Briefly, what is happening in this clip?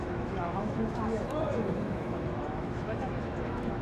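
Players' voices calling out across the court during a small-sided football game, over the general noise of play.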